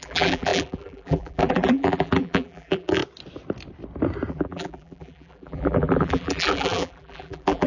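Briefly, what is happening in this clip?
Duct tape being pulled off the roll and pressed onto a cardboard hull: irregular ripping and scraping bursts, one after another.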